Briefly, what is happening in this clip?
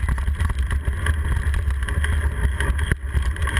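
Steady low wind rumble on a handlebar-mounted GoPro's microphone as a mountain bike rolls down a dirt trail, with the bike's rattle and a few faint knocks over the ground.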